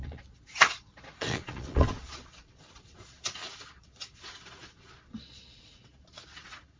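Photos and papers being handled and set down on a table: rustling with a few sharp knocks, the loudest about a second in and another about two seconds in, then fainter clicks.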